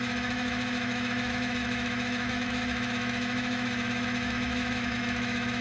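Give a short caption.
Steady buzzing drone of a small aircraft's propeller and motor, heard from a camera on board, holding one unchanging pitch, with a low fluttering rumble underneath.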